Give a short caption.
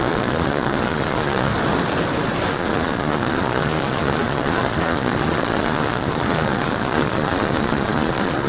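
Steady rush of airflow and motor noise from a camera riding on a radio-controlled model airplane in flight.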